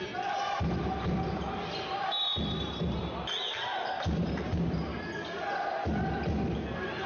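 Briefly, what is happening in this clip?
Basketball game sound in a sports hall.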